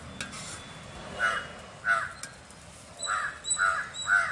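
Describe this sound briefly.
Crows cawing repeatedly, in short runs of two or three caws.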